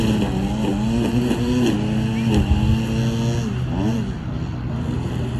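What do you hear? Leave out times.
A motor running with a steady low hum, its pitch sliding up and down as the revs change.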